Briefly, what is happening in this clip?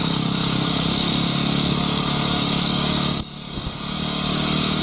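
Honda CRF250X enduro bike's single-cylinder four-stroke engine running under way, its revs rising and falling with the throttle.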